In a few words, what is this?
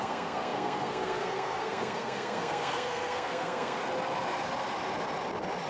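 electric train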